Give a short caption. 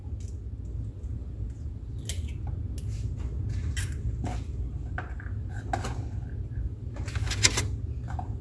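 Eggs being knocked and cracked open into a plastic container.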